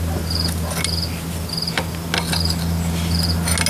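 Cricket chirping in short, evenly repeated chirps over a steady low hum, with a few sharp clicks near the end.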